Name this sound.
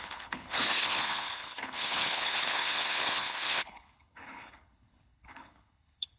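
cordless ratchet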